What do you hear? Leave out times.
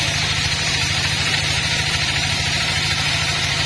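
Large vertical band sawmill running steadily, its blade cutting lengthwise through a log: a steady low motor hum with a fast, even pulse under a steady hiss of the cut.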